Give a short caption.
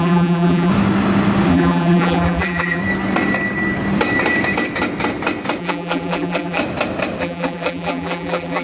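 Excavator-mounted hydraulic breaker pounding reinforced concrete, with a steady hum from the machine underneath.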